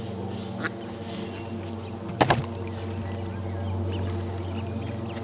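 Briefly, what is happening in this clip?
Ducks quacking over a steady low hum, with a few sharp clicks.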